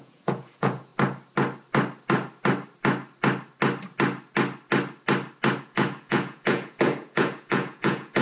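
A child hammering a nail into a small block of wood with a hammer: a steady run of quick blows, about three a second.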